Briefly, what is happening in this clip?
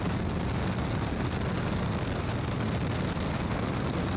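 Evektor SportStar RTC light aircraft in flight, heard from a camera on its underside: the Rotax 912 ULS flat-four engine and propeller drone steadily, mixed with a loud rush of airflow over the microphone.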